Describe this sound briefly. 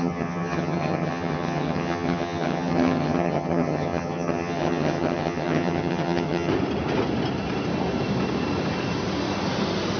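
CTA 'L' rapid-transit train running on the tracks, wheels clattering over the rail joints with a faint wheel squeal.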